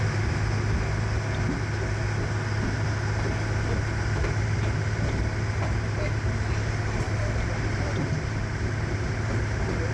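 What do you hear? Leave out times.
Diesel locomotive engine running while the train rolls along.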